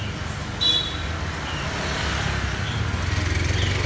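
Motorbike engine running close by over steady street traffic, getting louder about three seconds in as it passes. A few short high chirps sound over it.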